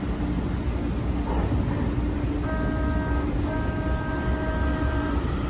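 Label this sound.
train horn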